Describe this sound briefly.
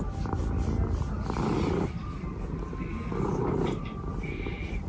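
Domestic cat purring while being stroked, the purr swelling and fading with its breathing.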